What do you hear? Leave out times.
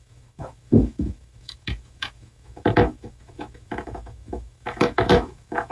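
Kittens scrambling over a man's lap and legs.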